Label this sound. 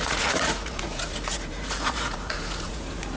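tissue paper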